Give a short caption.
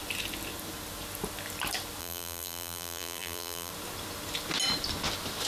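A metal spoon clinks against a ceramic bowl while a person eats, a few sharp clinks with a brief ring.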